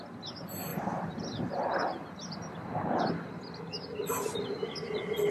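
Small birds chirping, with a few soft rushing swells of noise. Near the end a faint steady whine comes in as a Léman Express electric multiple unit approaches.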